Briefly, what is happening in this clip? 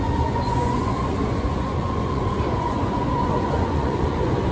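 Beijing Subway Line 7 train running, heard from inside the car as it pulls away from the platform: a steady rumble of wheels and motors.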